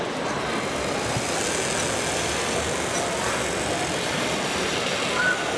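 Steady din of RC construction machines running in a large hall, with a murmur of voices underneath.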